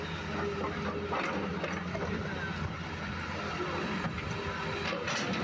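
Hitachi hydraulic excavator's diesel engine running steadily under load as the arm swings and the bucket digs into soil, with a few short knocks about a second in and again around four and a half seconds in.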